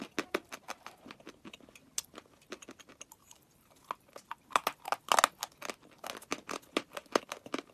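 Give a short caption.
Bites and chewing of a big chunk of dry chalk: crisp, dry crunches in clusters of rapid crackles, with short pauses between mouthfuls.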